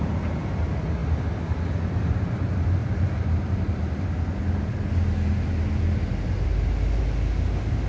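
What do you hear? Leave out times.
Road traffic at a roundabout: a steady low rumble of passing engines and tyres.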